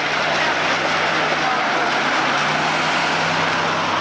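A steady, even motor engine drone over a constant noisy outdoor background.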